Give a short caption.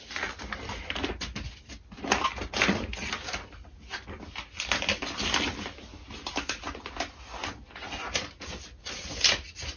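Paper record sleeves and cardboard album jackets being handled and slid together, as a vinyl record goes back into its sleeve: irregular rustling and scraping of paper and card, with a couple of short pauses.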